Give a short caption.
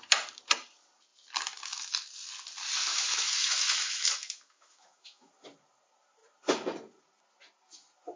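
Metal fittings being handled and fitted on a sandblasting cabinet.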